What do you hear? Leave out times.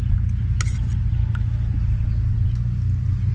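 A spoon clinking and scraping against a plate a few times as rice is eaten, over a steady low rumble.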